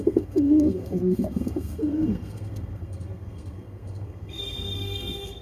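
Homing pigeons cooing: a run of low, warbling coos over the first couple of seconds, then a brief higher-pitched tone about three-quarters of the way through.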